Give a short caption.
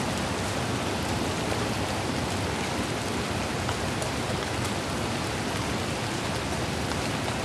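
A steady hiss of fine, rain-like patter made of many small ticks.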